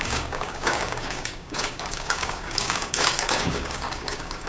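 Foil and plastic packaging film being peeled back by hand from a chocolate tray, crinkling and crackling in short irregular bursts.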